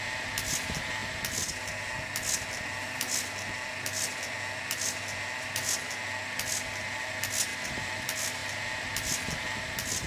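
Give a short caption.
Dairymaid portable bucket milking machine running during milking.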